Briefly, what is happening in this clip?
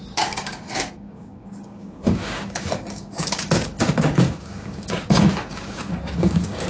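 Hands handling a cardboard appliance box: an irregular run of knocks, taps and rustling scrapes.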